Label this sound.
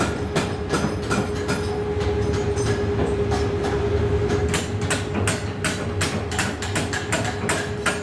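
hammer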